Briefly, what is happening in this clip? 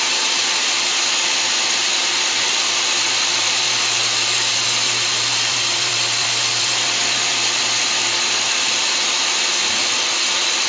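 Citizen Cincom M32 Swiss-type CNC lathe running and cutting, a steady machine whir and hiss with a constant low hum. Faint high whines come and go.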